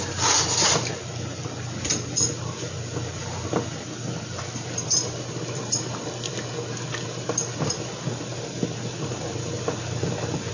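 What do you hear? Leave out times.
A spoon clinking and scraping against the side of a stainless steel stockpot of simmering broth: scattered light clinks.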